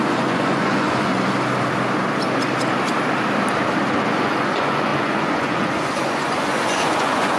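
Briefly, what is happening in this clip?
Jet engines of a taxiing Boeing 777-300ER, its twin GE90 turbofans running at low thrust.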